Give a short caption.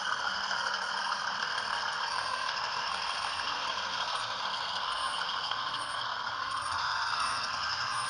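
Bachmann OO gauge Class 150 model's DCC sound decoder playing the diesel unit's engine as the model pulls away and runs, heard through the model's small on-board speaker.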